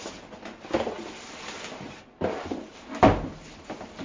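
Cardboard box being handled and tipped over onto a granite countertop: rustling and scraping with several knocks, the loudest thump a little over three seconds in.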